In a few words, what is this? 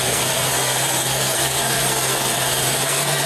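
heat gun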